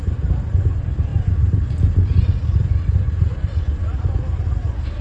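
A steady low rumble with faint voices in the background.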